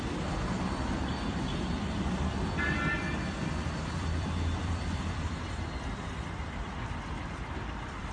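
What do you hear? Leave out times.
Steady road-vehicle noise with a low hum, like a car moving along a road, starting abruptly.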